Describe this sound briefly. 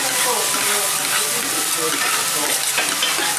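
Monjayaki batter and chopped cabbage sizzling on a hot teppan griddle while metal spatulas chop and scrape through it, with frequent sharp clicks of the blades against the plate.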